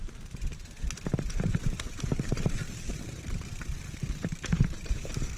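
Mountain bike riding down a rough dirt forest trail: tyres running over dirt and roots, with a constant string of knocks and rattles from the bike over the bumps.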